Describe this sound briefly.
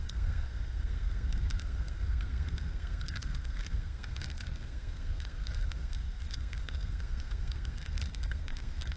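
Wind rumbling on the microphone, with scattered small clicks and rustles from gloved hands working a short ice-fishing rod and reel.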